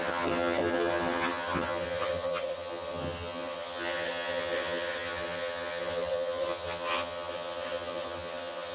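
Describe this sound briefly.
Dyson upright vacuum cleaner running with a steady motor whine and a high airflow hiss.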